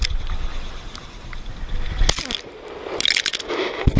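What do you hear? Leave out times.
Handling noise of an action camera moved over and against sand: a series of sharp knocks and scratchy scraping on the housing.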